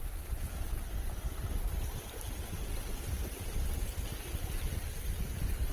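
Wind buffeting the microphone in an uneven rumble, over the steady rush of a mountain stream.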